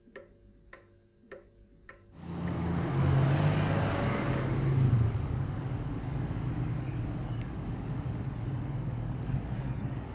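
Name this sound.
clock, traffic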